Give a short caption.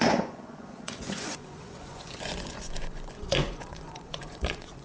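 Chopped cabbage and carrot scraped out of a plastic food-chopper container into a glass bowl with a wooden spatula. There are four sharp knocks against the containers.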